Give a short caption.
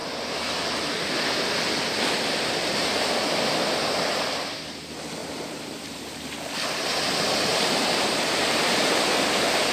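Surf washing onto a sandy beach.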